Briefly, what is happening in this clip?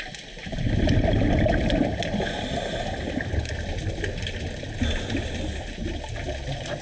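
Scuba diver's exhaled bubbles from the regulator, heard underwater.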